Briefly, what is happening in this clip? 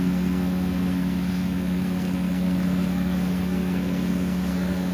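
Motorboat engine running steadily, a low droning hum as the wooden boat pushes against the current.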